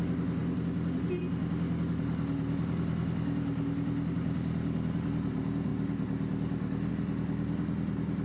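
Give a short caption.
Suzuki GS550 air-cooled inline-four motorcycle engine idling steadily.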